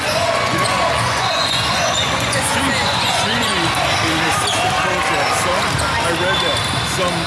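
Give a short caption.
A basketball bounces on a hardwood gym floor, dribbled again and again as the knocks echo in a large hall.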